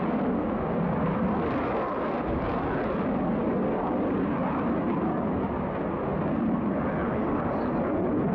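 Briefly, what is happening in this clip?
Twin General Electric F404 turbofan engines of an F/A-18C Hornet, a loud, steady jet roar as the fighter flies past in its display.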